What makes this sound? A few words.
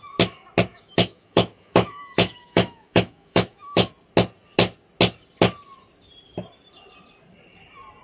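hammer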